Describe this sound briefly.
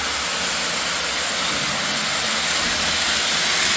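Model train running on O gauge track.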